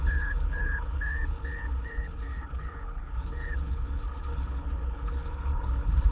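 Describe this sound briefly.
Hang glider variometer beeping in quick short pulses that rise in pitch, the tone of a climb in a thermal.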